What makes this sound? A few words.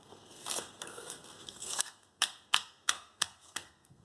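mortar and pestle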